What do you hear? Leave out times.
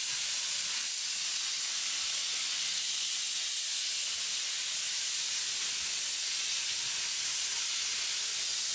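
Steam hissing steadily from the A1X 'Terrier' tank locomotive.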